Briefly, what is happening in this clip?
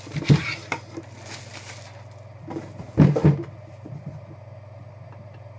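Cardboard hobby boxes being handled on a table.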